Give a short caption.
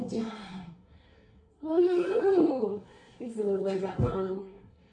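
A woman's wordless voiced sounds, four drawn-out phrases that glide up and down in pitch, as she ends a set of pelvic tilts and lowers to the mat.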